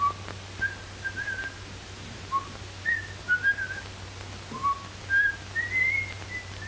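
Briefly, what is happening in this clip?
A man whistling a tune in short, clear notes that step up and down.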